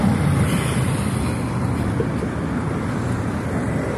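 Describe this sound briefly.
Road traffic passing close by on a multi-lane street.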